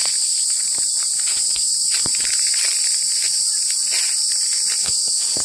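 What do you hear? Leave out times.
Steady high-pitched insect chorus, with irregular footsteps on dry fallen leaves.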